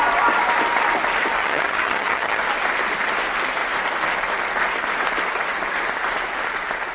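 Theatre audience applauding, a dense even patter of many hands that slowly dies away.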